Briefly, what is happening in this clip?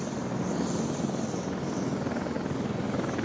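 MV-22B Osprey tiltrotor aircraft running on a flight line: a steady, dense noise of turbine engines and rotors. Its character shifts abruptly a few times.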